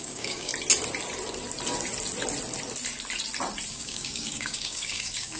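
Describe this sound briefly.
Batter-coated batata vadas sizzling and crackling as they deep-fry in hot oil in a kadhai, with a metal spatula scraping and tapping the pan.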